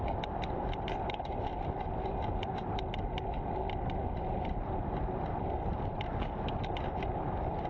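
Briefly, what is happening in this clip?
Steady wind and rolling noise from a bicycle ride picked up by a GoPro action camera's microphone, with many small clicks and rattles throughout.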